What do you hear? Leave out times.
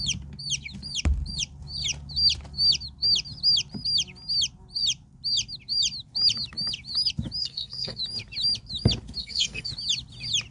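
Baby chicks peeping without a break.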